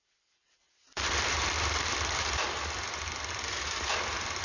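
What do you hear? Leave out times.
Film projector running.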